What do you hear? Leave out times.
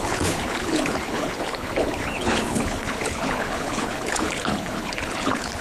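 Small wooden rowboat under way, its oars knocking in their locks and against the hull, with water lapping.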